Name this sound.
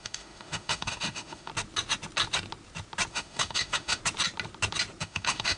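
file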